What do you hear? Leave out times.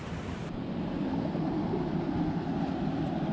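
Steady rush of a mountain creek's flowing water.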